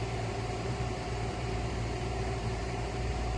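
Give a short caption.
Mini excavator's diesel engine running steadily as its boom lifts a heavy water tank off a trailer.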